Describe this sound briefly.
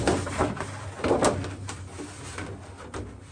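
Stiff cardboard pattern sheet rubbing and scraping against the car's sheet-metal body as it is slid and flexed into place.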